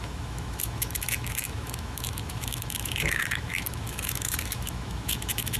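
A cube of small magnetic beads being squished and reshaped in the hands: many small, irregular clicks and rattles as the beads snap against each other.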